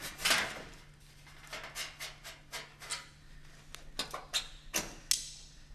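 A carbon arrow with a steel broadhead being pulled back out through the hole it punched in a 17-gauge steel plate, then handled: a scatter of sharp clicks, scrapes and knocks of the shaft and broadhead against the steel.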